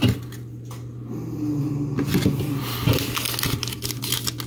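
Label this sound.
foil wrapper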